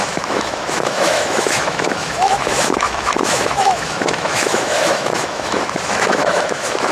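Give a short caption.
Footsteps in snow: irregular crunching steps along a snow-covered path.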